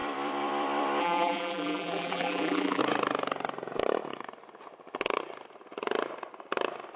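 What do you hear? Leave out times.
Honda TRX700XX sport quad's single-cylinder four-stroke engine revving in short throttle blips.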